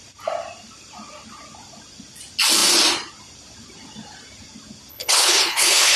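Three short hissing blasts from a compressed-air blowgun, each about half a second: one, then a quick pair near the end. A light knock of a tool on metal comes near the start.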